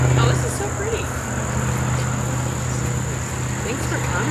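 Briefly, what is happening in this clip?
Outdoor ambience: a steady high-pitched insect trill over a low steady hum.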